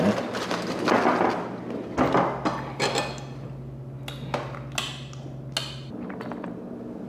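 Tableware sounds at a meal: a rustle at first, then scattered sharp clinks and taps of cutlery and dishes on a glass tabletop, over a faint low hum.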